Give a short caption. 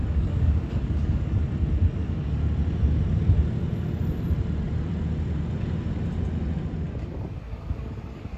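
Diesel engines of construction machinery idling at a road-works site, a steady low hum.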